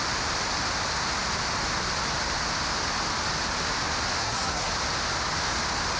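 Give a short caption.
Steady rush of wind over an outside-mounted camera in flight, with the engine and propeller of a Maule M5-180C running underneath at a constant setting.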